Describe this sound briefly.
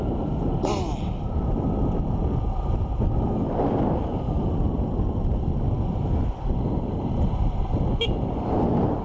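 Honda XR150L's single-cylinder four-stroke engine running steadily while riding, mixed with wind and road noise on a helmet-mounted microphone.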